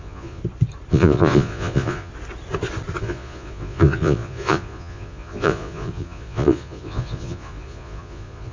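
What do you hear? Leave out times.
Cat paws knocking and scratching on a cardboard box, in bursts of quick taps and scrabbling with short pauses between.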